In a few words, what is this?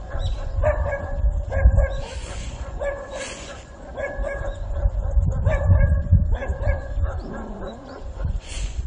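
dog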